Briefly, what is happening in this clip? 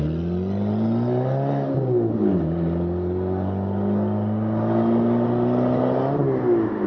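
A vehicle engine revving.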